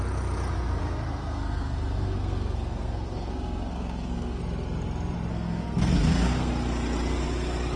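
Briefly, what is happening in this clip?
A motor engine running steadily.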